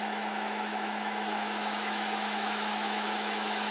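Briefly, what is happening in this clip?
Snapmaker 2.0 3D printer's cooling fans whirring steadily: an even hum with one steady low tone under a hiss.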